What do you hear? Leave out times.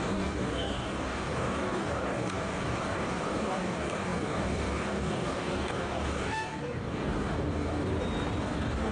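Road traffic noise running steadily, with short car horn toots a few times, and people's voices in the background.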